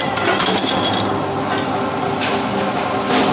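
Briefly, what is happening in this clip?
Automatic chain-making and welding machines running with a steady hum, broken by bursts of clinking steel chain links and a crackling hiss from the link welding.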